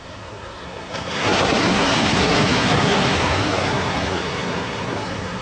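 A wave breaking on a sandy shore: a hiss of surf that swells suddenly about a second in and then slowly fades as the water washes up the beach.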